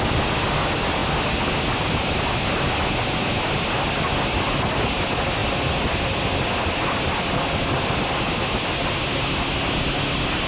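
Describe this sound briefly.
Suzuki DR650's single-cylinder engine at a steady highway cruise, partly buried under loud, constant wind rush over the camera microphone.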